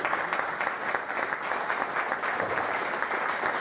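Audience applauding: dense, even clapping from many hands at a steady level.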